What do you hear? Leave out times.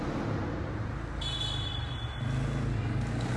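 Dirtbike engine running as the bike rides around on ice, with the level dipping and rising as it moves.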